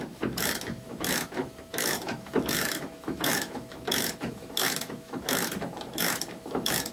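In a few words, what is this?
ratchet wrench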